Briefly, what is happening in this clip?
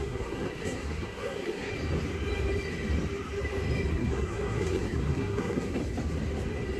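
Coal train hopper cars rolling past close by: a steady, loud rumble of steel wheels on rail with a clickety-clack of the wheels. A steady high whine runs through it throughout.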